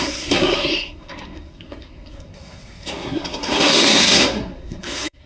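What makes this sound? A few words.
power drill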